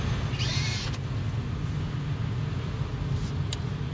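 Steady low rumble of a car driving, heard from inside the cabin. A short click comes near the end as a hand works the dashboard controls.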